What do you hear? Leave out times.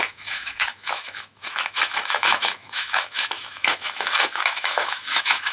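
Paper crinkling and rustling as hands fold, crease and pull open a folded paper boat, in irregular crisp crackles with a couple of brief pauses.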